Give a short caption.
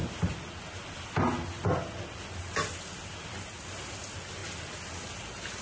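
Broth bubbling steadily at the boil in a pan, a rain-like patter.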